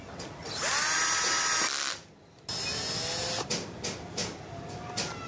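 Skil electric drill-driver driving the screws of a Honda CD-70 left crankcase cover in short runs. About half a second in comes a loud whine that rises in pitch and stops sharply, then a quieter run, a few clicks, and a brief whir near the end.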